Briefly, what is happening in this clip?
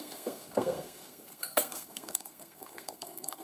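Pizza wheel rolling through a pepperoni pizza's crust and onto a plastic chopping board: a run of light clicks and scrapes as the blade is pushed back and forth, with a few sharper knocks.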